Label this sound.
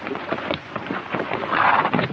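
horses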